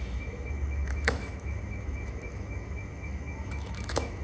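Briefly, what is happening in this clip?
A steady, high, pulsing insect trill over a constant low hum.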